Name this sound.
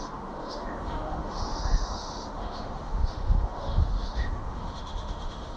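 rifle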